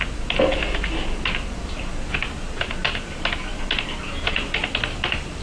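Computer keyboard being typed on: a quick, irregular run of key clicks, about fifteen keystrokes spelling out a single word.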